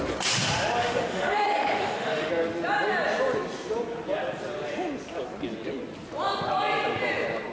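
One sharp crack of a longsword strike about half a second in, followed by raised voices calling out.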